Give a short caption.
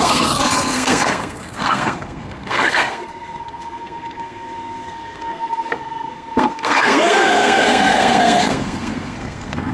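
Traxxas X-Maxx electric RC monster truck driving on grass: its motor and drivetrain whine up in several bursts of acceleration.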